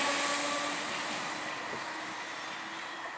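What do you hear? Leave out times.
Merseyrail electric multiple unit pulling away, its traction motors whining in pitch that rises slowly as it picks up speed.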